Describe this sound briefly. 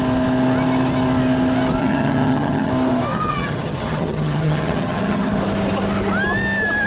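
Motorboat engine running steadily while towing, over wind and water noise.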